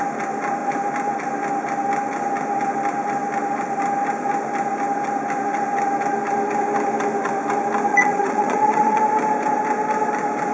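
Motorized treadmill running at a steady speed: a steady motor whine over the whirr of the moving belt, rising slightly in pitch about three quarters of the way through.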